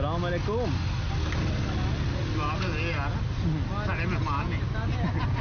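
Auto-rickshaw engine idling with a steady, low pulsing rumble, with voices talking over it in a few short bursts.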